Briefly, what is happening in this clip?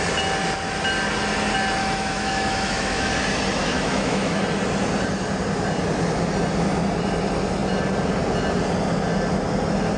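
Slow freight train led by BNSF diesel locomotives rolling past.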